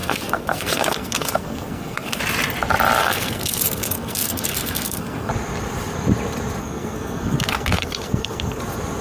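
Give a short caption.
Scattered clicks and rustles as the coffee bag and beans are handled.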